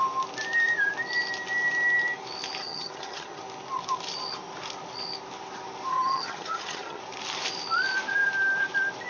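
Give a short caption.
Soft grass broom swishing over a concrete floor.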